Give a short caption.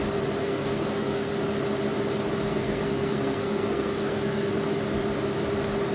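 A steady machine hum with a constant pitch over an even hiss, unchanging throughout.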